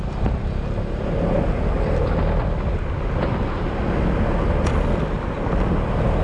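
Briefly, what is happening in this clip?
Yamaha XMAX scooter's single-cylinder engine running on the move, under a steady rush of wind and road noise.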